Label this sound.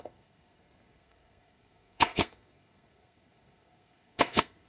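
staple gun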